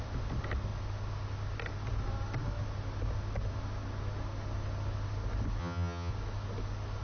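Steady low electrical hum and hiss from the recording setup, with a few scattered sharp clicks of computer keyboard keys and a mouse as text is typed into a form.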